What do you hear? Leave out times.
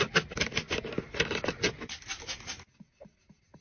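Utility blade being sharpened on a whetstone.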